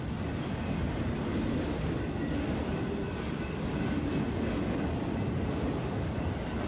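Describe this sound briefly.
Steel wheels of autorack freight cars rumbling and clacking steadily over the rails as the train rolls past.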